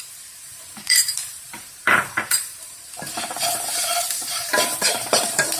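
A wooden spatula knocks against a kadai a couple of times, then stirs and scrapes sliced onions frying in coconut oil, with a sizzle that comes up about three seconds in.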